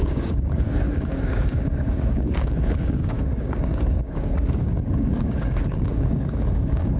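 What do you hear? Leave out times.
Loud, steady wind rushing over the microphone of a moving bicycle, with rumble from its tyres on the paved path and a few short knocks from bumps.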